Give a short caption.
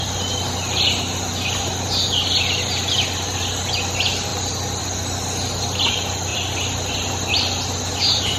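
Tropical rainforest ambience: a steady high-pitched insect drone with many short high chirps scattered throughout, over a low steady hum.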